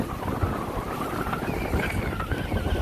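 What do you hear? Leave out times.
Wind buffeting the microphone on a small boat under way, over the steady running of the boat's motor and water rushing past the hull; a faint wavering tone rides under the rumble.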